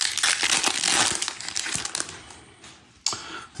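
A baseball card pack's wrapper being torn open and crinkled by hand: dense crackling for about two seconds that then fades away. A single short click follows a little after three seconds in.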